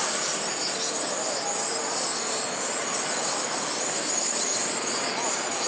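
Steady outdoor background noise: an even hiss with a high, continuous buzz and no single sound standing out.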